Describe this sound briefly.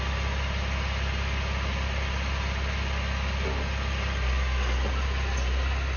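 Diesel engine of heavy earthmoving machinery running steadily with a deep low hum.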